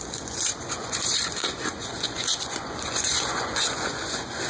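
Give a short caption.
Paper towel rustling and crinkling as it is unwrapped by hand, with a few sharper crackles.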